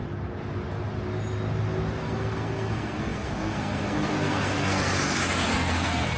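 A motor vehicle passing close by on a street: a low engine hum with tyre and road noise that swells to its loudest about four and a half to five and a half seconds in, then eases off.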